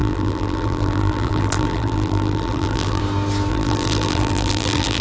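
Steady low electrical hum from a running machine, with a sharp click about one and a half seconds in and light rustling of handling a little later.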